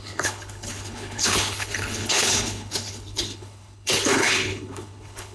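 Hands handling a laptop-size RAM stick and its plastic packaging: scattered short rustles and clicks, the loudest a little before halfway and another cluster about three-quarters through.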